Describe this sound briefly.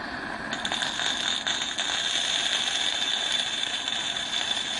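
Accucraft Ruby live-steam model locomotive under steam, hissing steadily.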